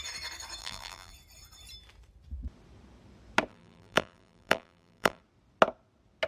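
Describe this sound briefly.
Steady metallic rasping with a high ringing edge in two long runs, one tool worked against another.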